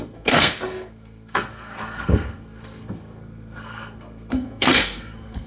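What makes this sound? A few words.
nail gun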